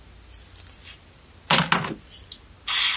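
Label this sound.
spray can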